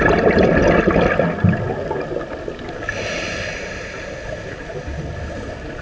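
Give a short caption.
A scuba diver breathing through a regulator underwater.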